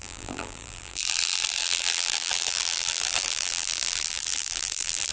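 Wet ground black rice paste poured into hot melted ghee in a steel kadai, starting a loud sizzle about a second in that eases slowly.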